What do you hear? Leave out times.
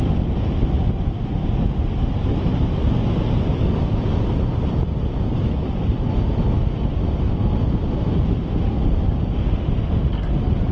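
Loud, steady rush of airflow buffeting the microphone of a camera mounted on a hang glider's wing in flight.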